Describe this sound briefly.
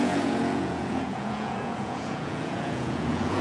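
BriSCA F1 stock cars' V8 engines racing together, their notes rising again and again as they accelerate.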